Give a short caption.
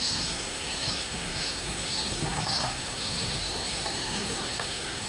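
Robust cicadas (minmin-zemi) calling: rhythmic pulsing phrases that start and stop in bouts with short pauses between them, over a steady high-pitched whine.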